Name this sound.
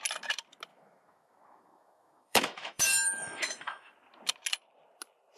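rifle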